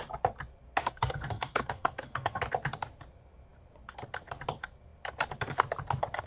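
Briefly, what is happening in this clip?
Typing on a computer keyboard.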